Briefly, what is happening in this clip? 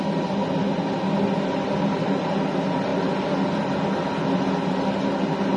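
Steady hum and whir of a kitchen fan, running evenly without change.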